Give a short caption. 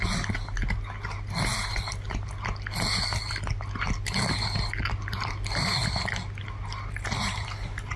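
A pug gnawing and chewing on a hard chew stick: quiet, irregular crunching and clicking of teeth on the chew.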